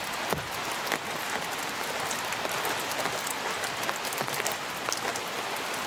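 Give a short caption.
Rain falling steadily on an inflatable air tent's fabric and clear vinyl windows.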